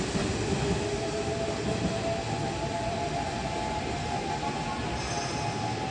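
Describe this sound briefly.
Hanshin 8000 series electric train running past the platform: a steady rumble of wheels on the rails.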